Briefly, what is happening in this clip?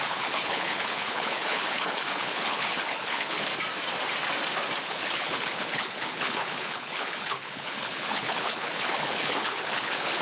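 Severe hail, penny- to quarter-sized stones with a few near golf-ball size, coming down hard with heavy rain in a thunderstorm: a steady, dense hiss made of countless small impacts.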